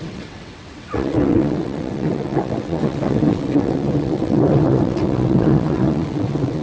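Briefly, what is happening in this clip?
Thunder rumbling over steady rain in a strong thunderstorm.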